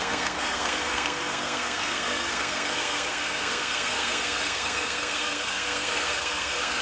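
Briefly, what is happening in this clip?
Shopsmith multipurpose machine running in drill-press mode, its motor humming steadily while the bit is fed down into a wooden board to bore a hole.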